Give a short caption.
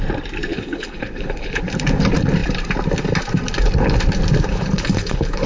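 Sea water sloshing and bubbling around a snorkeller's camera.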